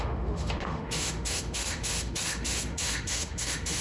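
Aerosol spray-paint can spraying in rapid short bursts, about five a second, starting about a second in.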